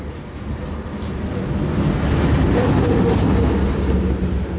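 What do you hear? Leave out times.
A thump and a few knocks as a plastic washing machine cabinet is handled and tipped onto its side.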